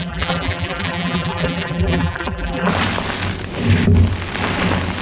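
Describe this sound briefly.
Hands crumbling, squeezing and rubbing dyed gym chalk blocks and powder: dry crunching and crackling, with occasional sharp snaps as chunks break apart.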